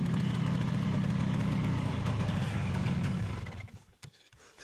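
Yamaha Bravo snowmobile's two-stroke engine idling steadily, then dying away about three and a half seconds in.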